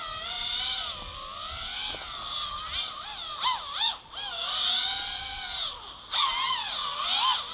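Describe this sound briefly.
FPV racing quadcopter's brushless motors whining in the distance. The pitch keeps rising and falling as the throttle changes while it flies around.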